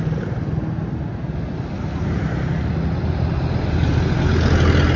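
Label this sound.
traffic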